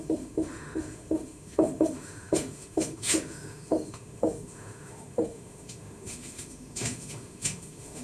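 Marker pen writing on a whiteboard: an irregular run of short taps and brief squeaky strokes as letters are written.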